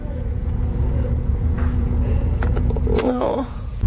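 Ferry's engines droning inside the passenger cabin: a deep rumble with a steady hum over it. A sharp click comes about three seconds in.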